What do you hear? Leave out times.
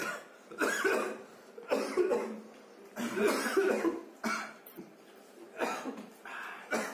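A person coughing hard again and again in short, irregular bursts, from the burn of golgappa water spiked with red chili.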